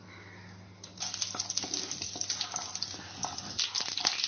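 Mustard seeds and black gram sizzling in hot oil and starting to splutter. The steady hiss with many small pops sets in about a second in.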